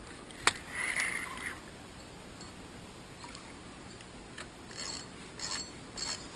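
A sharp knock about half a second in, followed by a short splash, then three brief splashes near the end as a hooked wels catfish thrashes at the surface.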